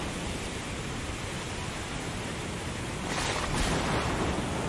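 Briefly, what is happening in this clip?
Thunderstorm over the ocean: steady rain and surf noise.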